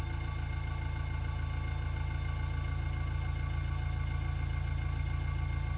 Sound effects > Vehicles
Ford 115 T350 - Engine under exhaust
Subject : Date YMD : 2025 August Location : Albi 81000 Tarn Occitanie France. Sennheiser MKE600 with stock windcover P48, no filter. Weather : Processing : Trimmed and normalised in Audacity. Date YMD : 2025 August 08 Around 19h30 Location : Albi 81000 Tarn Occitanie France. Weather : Sunny, hot and a bit windy Processing : Trimmed and normalised in Audacity. Notes : Thanks to OMAT for helping me to record and their time.
115, FR-AV2, A2WS, France, Mono, August, Tascam, Van, Ford, Vehicle, Ford-Transit, 2003-model, T350, Old, 2003, SM57, Single-mic-mono, 2025